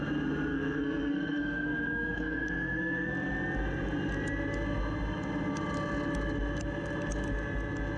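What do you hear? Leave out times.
Combine harvester's threshing and separating machinery running, heard from inside the machine.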